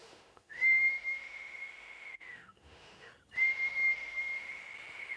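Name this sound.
whistling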